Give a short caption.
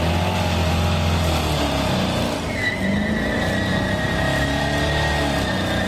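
Square-body Chevrolet C10 pickup doing a burnout: the engine is revved hard and held at high rpm, its pitch stepping up and down as the rear tyres spin on the pavement.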